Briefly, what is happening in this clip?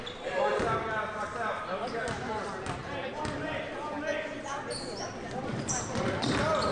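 Basketball bouncing on a hardwood gym floor among voices of players and spectators, echoing in a large gymnasium.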